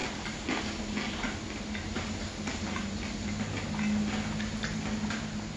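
Close-miked wet chewing and small irregular mouth clicks from someone eating bread soaked in hot chocolate, with a faint steady low hum underneath.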